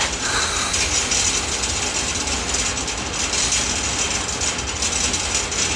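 Steady background noise with a fine, even crackle and a low hum underneath.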